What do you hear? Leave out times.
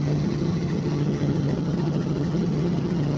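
Helicopter engine and rotor noise heard from inside the cabin: a loud, steady drone in flight.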